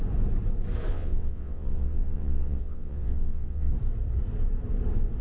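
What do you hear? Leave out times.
Double-decker bus heard from on board.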